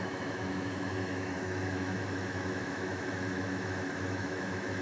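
Steady hum and hiss of an electric fan running on a repair bench, even throughout with no change.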